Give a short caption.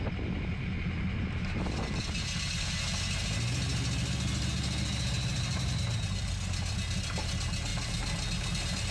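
Tailgate salt spreader running on a moving pickup, with the truck's diesel engine running beneath a steady high hiss.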